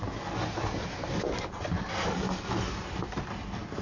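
Cardboard box flaps being handled and folded back by hand: scraping and rustling of cardboard, with a few sharper taps along the way.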